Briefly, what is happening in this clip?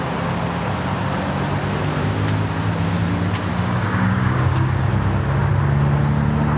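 Indistinct voices talking over the steady rumble of idling emergency vehicles and freeway traffic, with a couple of sharp clicks.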